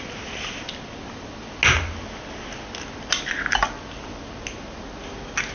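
A hen's egg being cracked: one sharp knock of the shell about one and a half seconds in, then a short crackle as the shell is pulled apart and the egg drops into a small enamel saucepan, with a few light clicks of shell after.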